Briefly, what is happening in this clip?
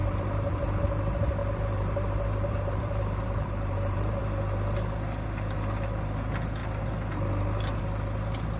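Diesel engines of a JCB 3DX backhoe loader and a tipper truck running steadily while the backhoe loads soil into the truck's bed: a deep steady hum with a thin whine above it, swelling slightly now and then, and a few faint knocks.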